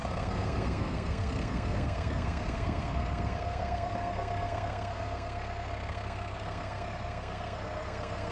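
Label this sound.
tractor engine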